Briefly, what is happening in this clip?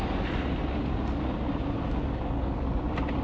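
Car driving, heard from inside the cabin: a steady low rumble of engine and road noise.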